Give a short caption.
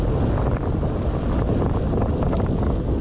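Wind buffeting the microphone of a handlebar-mounted GoPro Hero 8 Black while cycling: a loud, steady low rumble, with short knocks here and there from bumps in the road.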